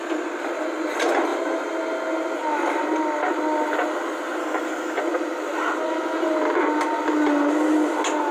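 JCB backhoe loader digging a trench in stony soil: the engine and hydraulics run steadily with a faint shifting whine, while the bucket teeth scrape and knock against rocks and clods in sharp clicks, loudest about a second in and in a cluster near the end.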